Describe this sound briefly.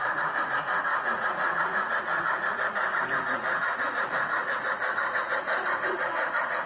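Sound-equipped H0n3 model steam locomotive playing rapid, steady exhaust chuffs through its small onboard speaker as it pulls a freight train.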